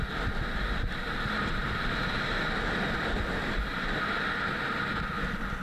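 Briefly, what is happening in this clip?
Wind buffeting a ski camera's microphone during a downhill run, with a steady rushing hiss of skis sliding on packed snow and a few faint knocks.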